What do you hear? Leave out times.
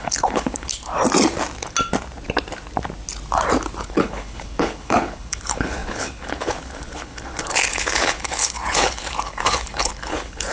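Close-up eating sounds of a person biting into and chewing a thick fried cookie, with irregular crunches throughout.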